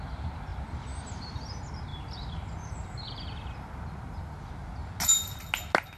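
A disc golf putt striking the metal chain basket: one loud metallic clang with a short ringing tail about four and a half seconds in, followed by several quick chain rattles.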